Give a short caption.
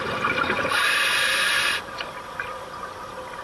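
Scuba diver breathing through an open-circuit regulator underwater.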